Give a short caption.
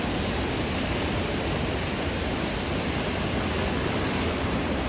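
Ocean surf breaking and washing over a rocky shore platform: a steady rushing wash without pauses.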